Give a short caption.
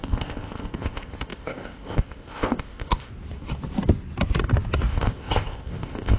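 Irregular knocks, taps and rubbing from a phone camera being handled and set up, over a low rumble.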